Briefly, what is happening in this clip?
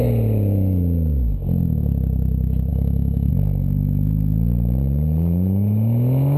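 First-generation Porsche Cayman's flat-six heard close to the tailpipes through a GMG World Challenge cat-back sport exhaust, the car driving on the road. The engine note climbs and falls over and over as the car accelerates and backs off.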